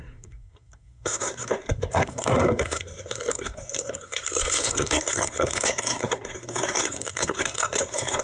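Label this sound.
shrink wrap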